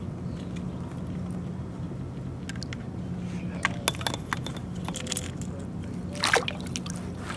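Water sloshing and dripping around a kayak while a small hooked trout is handled, with a string of short knocks and splashes from about three and a half seconds in, the loudest a little past the middle. A steady low hum runs underneath.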